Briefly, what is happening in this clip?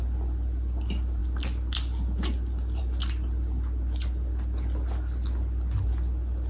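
Close-up eating sounds of children eating chow mein noodles and momo: chewing, biting and mouth smacks with scattered short clicks and taps, over a steady low hum.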